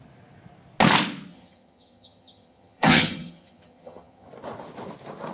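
Two rifle shots from an AR-style carbine, about two seconds apart, each with a short echo. Then footsteps crunching on gravel as the shooter moves to a new position.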